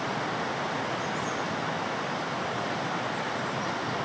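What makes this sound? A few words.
ambient noise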